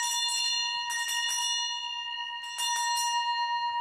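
Altar bell (Sanctus bell) at Mass, shaken in two bursts, one at the start and another nearly three seconds in, its ring carrying on between them. It marks the epiclesis, as the priest extends his hands over the offerings before the consecration.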